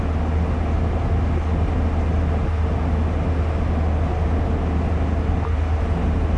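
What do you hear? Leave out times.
Cabin noise of a car driving at steady highway speed: a continuous low engine and road drone with a faint steady hum above it.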